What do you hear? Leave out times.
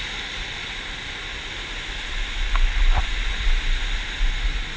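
Ocean surf washing and breaking against a rocky shoreline.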